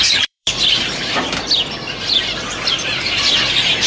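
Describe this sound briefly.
A flock of small aviary birds chirping and chattering without pause in a dense, high-pitched twitter.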